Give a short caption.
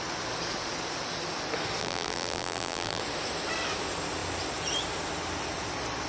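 Garden hose nozzle spraying a fine shower of water, a steady hiss, with a continuous high-pitched insect trill behind it.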